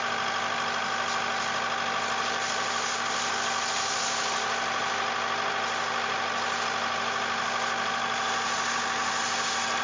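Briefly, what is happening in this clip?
Four-row rice combine harvester running steadily, its engine and machinery holding a constant pitch.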